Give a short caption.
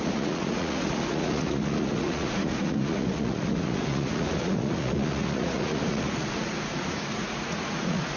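Heavy rain falling steadily.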